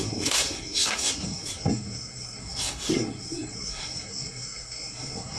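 Crickets chirring steadily, broken in the first three seconds by several short, hissy or clattering noises and a low knock just before two seconds in.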